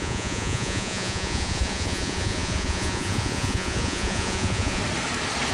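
Street traffic on a wet road: car tyres hissing on the rain-soaked asphalt over a steady engine rumble. The low rumble thins out near the end.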